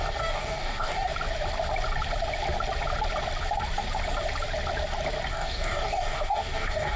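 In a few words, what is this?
stream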